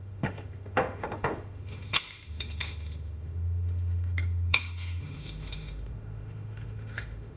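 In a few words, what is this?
spoon and glass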